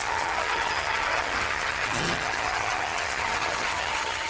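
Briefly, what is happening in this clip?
Large audience applauding.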